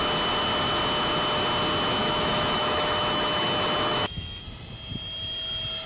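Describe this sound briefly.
Electric ducted fan of a foam RC F/A-18 jet heard through its onboard camera's microphone: a steady whine at constant throttle over rushing air.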